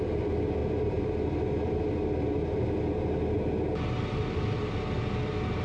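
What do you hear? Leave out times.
xTool P2 CO2 laser cutter running a cutting job on plywood: a steady mechanical whir from the machine's fans and moving laser head. It is broken into several cuts.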